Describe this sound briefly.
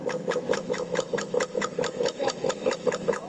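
Ensemble of wooden and bamboo tube percussion played together.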